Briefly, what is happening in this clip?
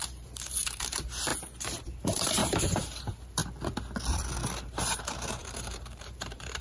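Scissors cutting through a folded paper pattern.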